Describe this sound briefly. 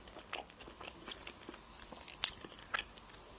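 A person chewing a McDonald's burger: many soft, wet mouth clicks and smacks.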